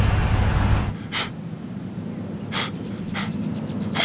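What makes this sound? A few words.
breathing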